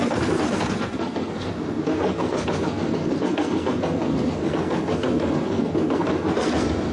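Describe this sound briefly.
A steam train running on the Isle of Man's narrow-gauge railway.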